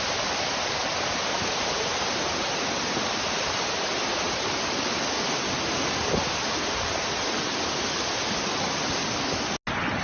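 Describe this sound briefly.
Steady rushing of muddy flash-flood water cascading down a rocky mountainside, mixed with rain.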